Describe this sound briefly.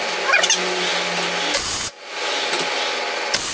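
MIG welder welding a steel box-section frame.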